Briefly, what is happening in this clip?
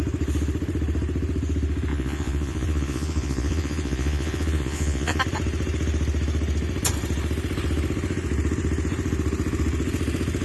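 Can-Am Maverick X3 side-by-side's turbocharged three-cylinder engine running steadily close by. After a sudden break it is quieter and revs up and down in several short swells as the machine crawls over rough dirt.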